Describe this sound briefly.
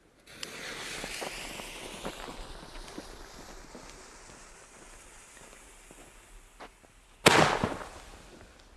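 A few sharp clicks as the firework is lit.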